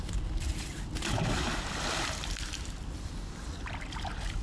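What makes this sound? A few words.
splash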